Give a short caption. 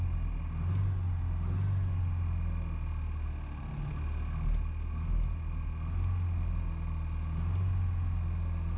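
1986 Volvo 245 DL's carbureted B23A four-cylinder engine running at idle just after a cold start at −14 °C.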